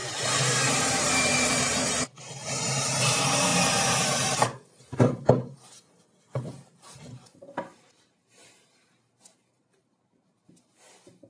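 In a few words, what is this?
cordless drill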